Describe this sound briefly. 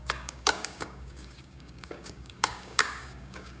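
Pink glitter slime being poked, squeezed and stretched by hand, giving off irregular sharp clicks and pops as trapped air bursts from the slime.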